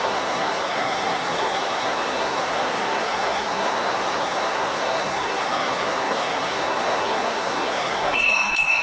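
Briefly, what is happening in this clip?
Steady rushing of a shallow mountain stream over rocks and gravel.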